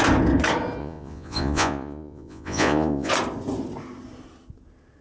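A steel side toolbox door on a Kaiser Jeep M715-series truck's utility body being opened: a run of metal clanks and knocks, loudest near the start and around three seconds in, then it goes quiet.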